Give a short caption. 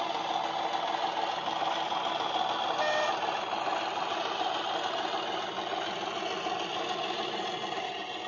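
Accurascale OO gauge Class 37 model locomotive's sound decoder playing English Electric diesel engine sound through its onboard speaker as the model runs.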